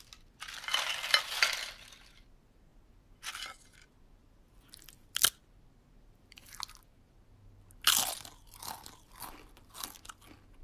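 Foley of a crisp chip being scooped through the dip, bitten and chewed: a series of separate crunches, one sharp loud crack about halfway through and a quick run of chewing crunches in the last three seconds.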